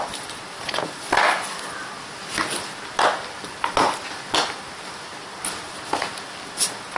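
Wooden-mounted rubber stamps being picked up and stacked by hand, clacking against one another in a string of sharp knocks. The knocks come every half-second to a second, the loudest about a second in.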